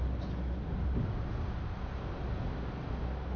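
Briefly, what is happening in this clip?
Car and van engines running at low speed close by in street traffic.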